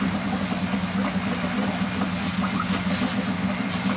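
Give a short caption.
Steady low mechanical hum.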